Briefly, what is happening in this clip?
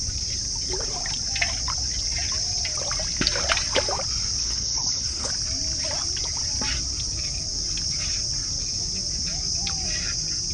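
Steady high-pitched insect buzzing over the gentle sound of shallow water trickling and splashing as a rope line and scoop net are worked through it.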